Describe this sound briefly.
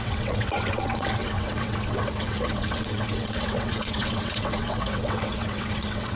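Aerosol carburetor cleaner hissing from the can's nozzle to clean varnish left by old fuel out of a carburetor float bowl.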